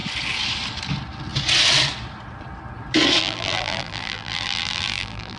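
Green aquarium gravel being scooped from a plastic bowl with a plastic cup and poured into a small plastic crab tank: four rushing, gritty bursts of gravel, the loudest starting suddenly about two and a half seconds in.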